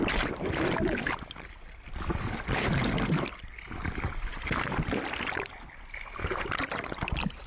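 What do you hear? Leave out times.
Water splashing and gurgling around a GoPro camera as it moves at the waterline and goes under, in irregular surges with a few sharper splashes.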